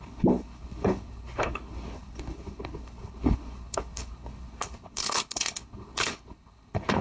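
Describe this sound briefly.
Scattered clicks and knocks of a 3D-printed plastic injection mold being handled and opened.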